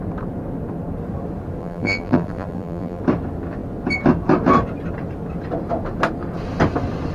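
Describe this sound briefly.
Metro train heard from inside the driver's cab, a steady low rumble.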